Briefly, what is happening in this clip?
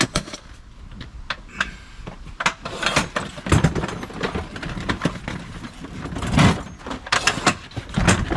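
Hand tools and metal parts being handled and shifted about in a van's racking: irregular clatters, knocks and rattles, with a few louder bangs.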